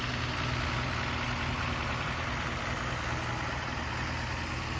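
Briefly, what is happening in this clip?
Tractor engines running at low speed as tractors drive slowly past one after another.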